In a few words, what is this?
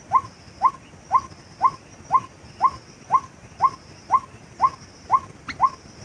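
waterhen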